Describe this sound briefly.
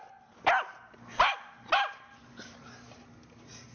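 Puppy barking at a spring door stopper.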